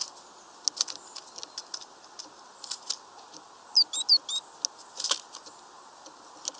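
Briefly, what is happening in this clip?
Great tit pecking at peanuts in a mesh feeder bag: irregular clusters of sharp taps and clicks.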